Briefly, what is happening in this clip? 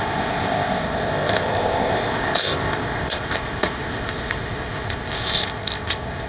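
Small metal parts clicking and clinking as they are handled and fitted on the top of an Elebia hook's clutch assembly.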